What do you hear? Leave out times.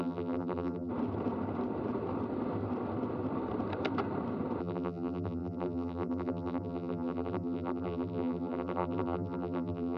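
A road bike rolling at speed, heard from a camera mounted on it: steady whirring and rattling of the chain, drivetrain and tyres on the road, with scattered small clicks.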